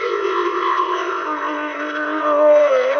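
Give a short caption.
Federal Signal Model 5A fire siren wailing through about three cycles. In each.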